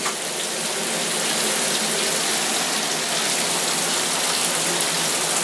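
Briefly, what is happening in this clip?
Bathtub faucet running, water pouring steadily into the tub.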